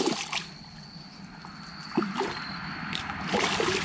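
Catfish splashing in shallow water as it is released by hand: a few separate splashes, the loudest near the end.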